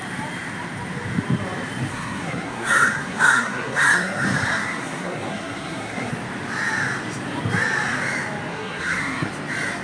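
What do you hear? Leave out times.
Crows cawing in several short runs of harsh, repeated calls through the whole stretch, over a steady low background rumble.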